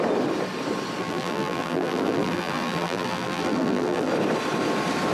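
4x4 engine running while the vehicle drives through snow, swelling and easing in loudness several times.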